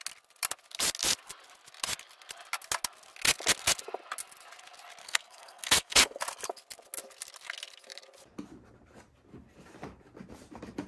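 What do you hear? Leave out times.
Hard plastic side panel of a Westinghouse iGen4500DF generator being handled and wiggled loose: irregular clicks, knocks and scrapes of plastic against plastic.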